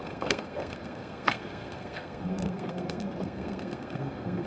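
Small open twig-and-leaf fire crackling under roasting catfish, with sharp pops at the start, about half a second in and about one and a half seconds in, and lighter ticks after. A faint low hum runs through the second half.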